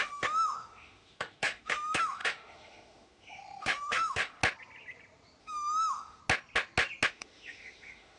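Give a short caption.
Several birds chirping and calling, with short whistled notes and higher twitters.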